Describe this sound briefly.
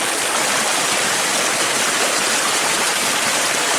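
Shallow rocky stream flowing steadily, the water rushing and splashing over a small cascade of stones in an even, unbroken sound.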